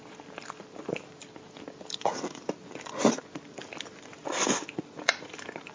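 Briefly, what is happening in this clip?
Close-miked eating of a soft, creamy layered dessert with cookie crumbs: wet chewing and mouth sounds broken by sharp clicks at irregular intervals.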